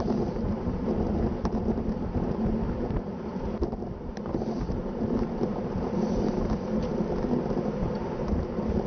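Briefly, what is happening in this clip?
Steady wind rush on the microphone of a camera riding on a road bike at about 20 mph in a racing pack, mixed with the hiss of bicycle tyres on asphalt.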